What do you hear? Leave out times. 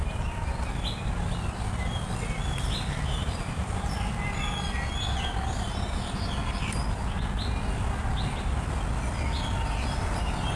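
Small birds chirping and whistling in short calls throughout, over a steady low rumble of distant traffic.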